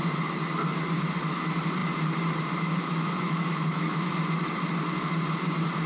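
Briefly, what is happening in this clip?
A steady mechanical hum with an even hiss over it, unchanging throughout.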